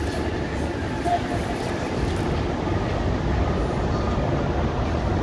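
Steady low rumble of a car driving: road and engine noise, growing slightly louder in the second half.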